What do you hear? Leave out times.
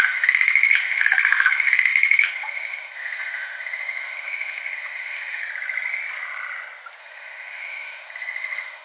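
A chorus of Schlegel's green tree frogs calling: short trilled calls, one after another.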